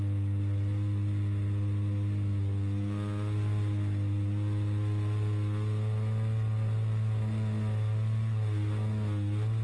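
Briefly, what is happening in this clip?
A model aircraft's single-cylinder 30cc two-stroke petrol engine running steadily at high throttle in flight, heard close up from on board.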